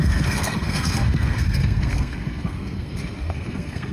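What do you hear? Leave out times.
Two-horse driving carriage passing close.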